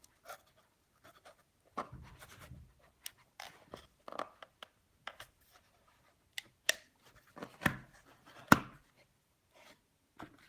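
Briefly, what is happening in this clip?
Hands in cotton gloves handling cardboard and plastic packaging: scattered light knocks, taps and scrapes with quiet gaps between, and a few sharper knocks.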